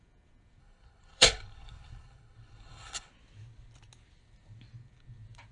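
Adhesive tape peeled off fabric: one sharp, loud rip about a second in, followed by softer rustling of tape and fabric being handled.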